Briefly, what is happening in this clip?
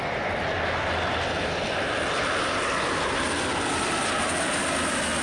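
Lockheed P-3 Orion's four Allison T56 turboprop engines and propellers, loud and steady, as the aircraft flies low overhead on approach with its landing gear down.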